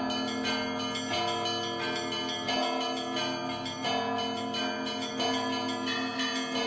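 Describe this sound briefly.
Peal of several church bells ringing continuously, one stroke after another, their tones overlapping as each rings on.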